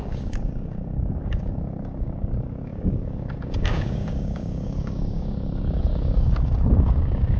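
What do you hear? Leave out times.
A boat's engine runs with a steady low drone.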